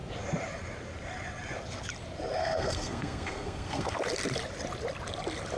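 A hooked largemouth bass splashing at the water's surface beside a small boat as it is reeled in, with one louder splash about four seconds in over soft water sounds.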